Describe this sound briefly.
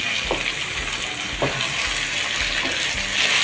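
Okra and egg sizzling in oil in a wok as a wooden spatula stirs and scrapes through it, with many light taps.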